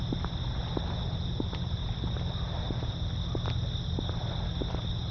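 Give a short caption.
Steady, unbroken high-pitched chirring of insects, over a low rumble of wind on the microphone, with scattered faint clicks.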